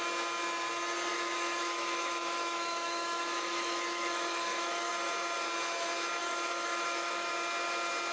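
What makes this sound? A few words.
router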